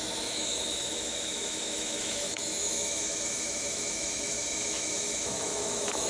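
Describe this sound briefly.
End mill on a CNC mill cutting a notch into a steel tube.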